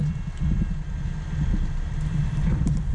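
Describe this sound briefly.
Heavy rotator tow truck's diesel engine running steadily to drive its hydraulic winches while the wrecked truck is pulled, with a faint whine on top. Occasional sharp knocks and clanks come through, several of them.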